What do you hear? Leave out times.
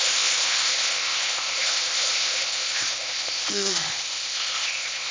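Wet chopped sabung leaves hitting hot oil in a wok.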